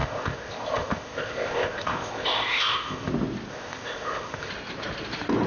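Indistinct background voices with scattered knocks and clatter, and a louder thump near the end.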